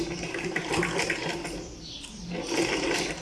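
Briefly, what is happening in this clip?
Black domestic straight-stitch sewing machine running and stitching fabric with a fast, even ticking of the needle.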